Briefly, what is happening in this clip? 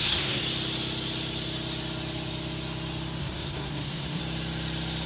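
3M Accuspray gravity-feed spray gun hissing steadily as it atomises gelcoat on about 35 psi of air.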